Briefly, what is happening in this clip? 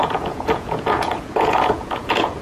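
Metal straw stirring ice cubes in a glass mug of iced drink.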